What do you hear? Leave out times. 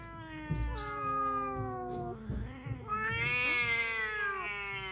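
Domestic cats in a territorial standoff.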